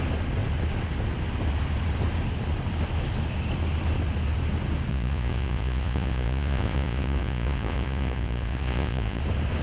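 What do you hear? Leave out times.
Wind and road noise from a car driving along a paved road: a loud, steady low rumble with an even hiss over it.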